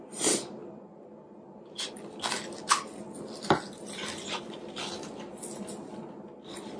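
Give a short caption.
Close-miked mouth and hand eating sounds of fufu with okra soup.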